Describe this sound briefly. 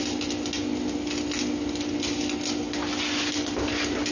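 Scattered light clicks and taps of kitchen prep at a plastic cutting board as chicken breasts are cut in half, over a steady low hum.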